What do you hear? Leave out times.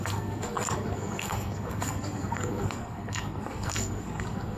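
Close-up mouth sounds of someone chewing a mouthful of puri dipped in ghugni: soft wet chewing with many small smacking clicks.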